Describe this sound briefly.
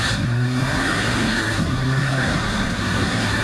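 Bugatti Chiron's quad-turbocharged 8-litre W16 engine accelerating hard. Its pitch climbs and breaks several times as it pulls through the gears.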